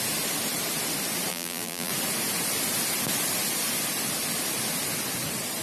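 Steady, even hiss, strongest in the upper range, with a single sharp click about three seconds in.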